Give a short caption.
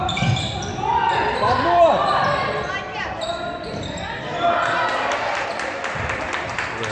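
Basketball game in a large gym: a ball bouncing on the hardwood court amid players' and spectators' voices echoing in the hall.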